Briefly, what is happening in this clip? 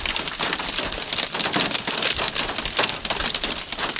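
Hail mixed with heavy rain coming down hard: a dense, steady clatter of countless small impacts.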